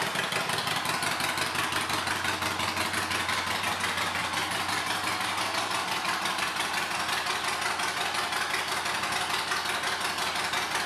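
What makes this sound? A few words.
motorcycle engine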